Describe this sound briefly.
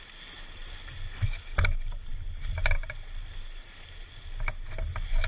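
Surf and water splashing and churning around a waterproof action camera as a spearfisher goes out through breaking waves and swims underwater.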